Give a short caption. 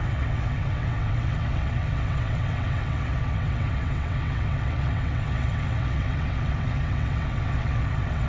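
A heavy engine running steadily at an unchanging pitch, a constant low drone with no revving or breaks.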